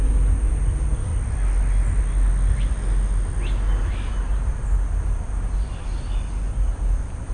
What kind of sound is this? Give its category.
Soundscapes > Urban